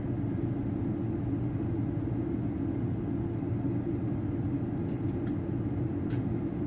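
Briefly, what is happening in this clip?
Steady low drone of a Boeing 777-200ER's turbofan engines and rushing air, heard inside the cabin at a window seat over the wing during descent.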